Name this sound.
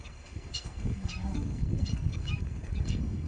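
bird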